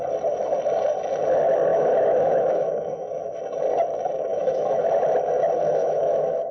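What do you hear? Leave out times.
Scene-change bridge of a 1944 radio drama.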